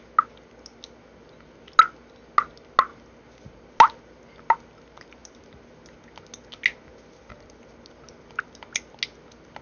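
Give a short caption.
Silicone spatula stirring a sticky honey mixture in a glass bowl: irregular wet clicks and smacks as the spatula scrapes and slaps against the glass, a few much louder than the rest.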